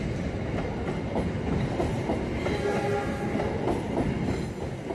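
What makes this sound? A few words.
train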